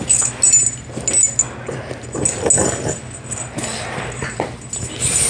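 A small Bugg dog (Boston terrier–pug mix) moving about, with scattered soft rustles, small clicks and a faint breathy snuffle about five seconds in.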